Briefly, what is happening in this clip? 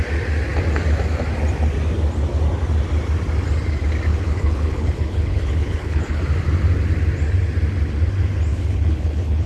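Diesel passenger train standing at a station with its engines idling: a steady low rumble.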